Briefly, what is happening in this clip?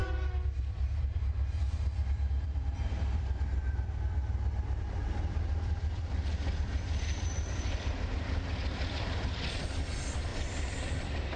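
Freight train passing close by.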